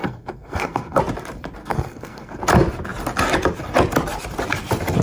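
Cardboard shipping box being torn open by hand: packing tape peeling and the cardboard flap ripping and scraping in short irregular crackles, with a sharper tear about three seconds in.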